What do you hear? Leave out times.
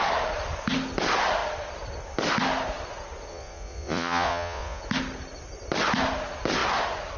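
Cutting Edge 'Hardcore' 200-gram, 16-shot consumer firework cake firing shot after shot.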